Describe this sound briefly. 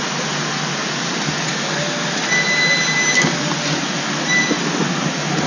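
Steady whooshing, machine-like background noise, with a few light knocks scattered through it.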